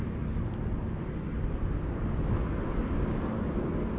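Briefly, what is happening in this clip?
Steady road-traffic noise from a busy city road, with trucks and buses running past.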